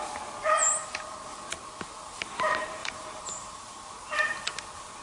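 Beagles baying on a rabbit's trail: four short calls spaced out over the few seconds. A few sharp clicks fall between them.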